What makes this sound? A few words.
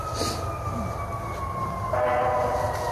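siren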